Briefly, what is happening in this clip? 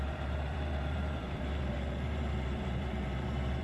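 Caterpillar D6G bulldozer's diesel engine running steadily under load as the dozer pushes soil with its rake blade.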